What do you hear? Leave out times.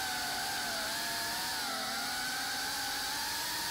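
FPV quadcopter's motors and propellers whining loudly, the pitch rising and dipping a little as the throttle changes, heard from the camera on board the drone.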